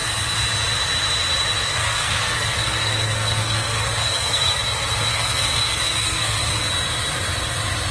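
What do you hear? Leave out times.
Boeing 767's twin jet engines running at taxi power: a steady whine over a low rumble.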